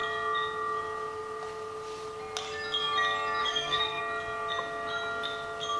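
Chimes ringing in a sound-healing session: overlapping bell-like notes that sustain and fade, with a fresh cluster struck about two seconds in, over a steady low held tone.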